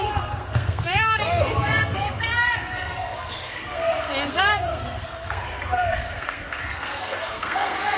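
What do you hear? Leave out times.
A basketball bouncing on a gym's hardwood floor, with scattered knocks in a quieter lull.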